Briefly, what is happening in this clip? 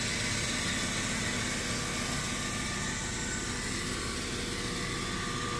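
Biro 3334-4003FH fixed-head meat band saw running with no load.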